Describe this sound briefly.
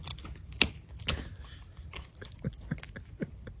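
Finnish Lapphund dog chewing and crunching on something natural found outdoors rather than a chew toy, with irregular sharp cracks.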